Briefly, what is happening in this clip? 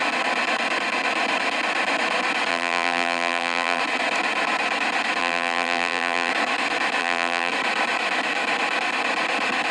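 Spirit box radio scanner playing a steady rush of white-noise static through a small handheld speaker.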